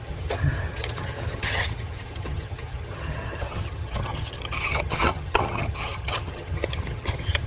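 Scissors snipping through an old book page in short cuts, a few at first and then a run of snips in the second half, with the paper rustling as it is handled.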